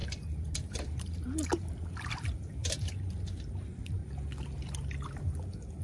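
Water sloshing in many short, irregular splashes and drips as someone wades and gropes underwater along submerged branches for snails, over a steady low drone.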